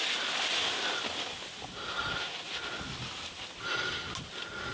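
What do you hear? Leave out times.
A person breathing and sniffing softly close to the microphone, some breaths carrying a faint thin whistle.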